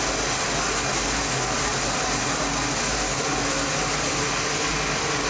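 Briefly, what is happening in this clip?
Steady, loud mechanical whir and hiss of a running stainless-steel mixing tank, its agitator motor churning liquid detergent, unchanging throughout.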